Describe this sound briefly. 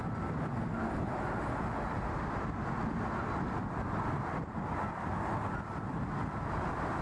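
Steady road traffic: motor vehicles passing close by, a constant tyre hiss with a low engine hum that swells and fades as each one goes past.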